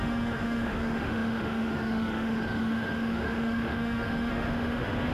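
Twin electric motors and propellers of a Dynam Skybus (DC-3) model plane running at a steady pitch in flight, over a constant rush of wind noise.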